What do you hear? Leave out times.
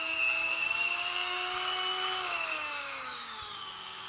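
AFABEITA 260 W corded rotary tool (mini die grinder) running with no bit in the chuck.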